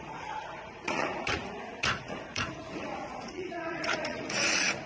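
Hands handling an electric scooter's rear light housing and cables: four sharp clicks and knocks of hard plastic and metal parts within about a second and a half, then a short rustle near the end. Faint voices in the background.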